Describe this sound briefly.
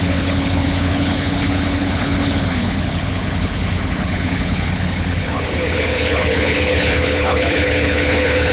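Heavy machinery engines running steadily.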